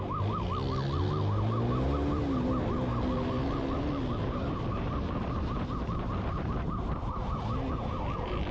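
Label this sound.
siren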